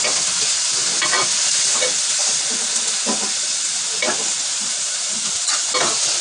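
Potato slices coated in gram flour frying in hot oil, a steady faint sizzle, with scattered clicks and knocks of a utensil against the pan as they are stirred; the sharpest knock comes about five and a half seconds in.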